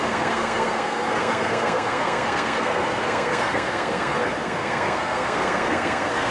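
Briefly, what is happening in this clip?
Running noise inside the carriage of an electric train moving at speed: the steady rumble and hiss of wheels on the rails.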